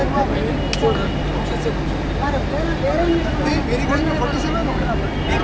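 Background chatter of several distant voices, indistinct and overlapping, over a steady low hum.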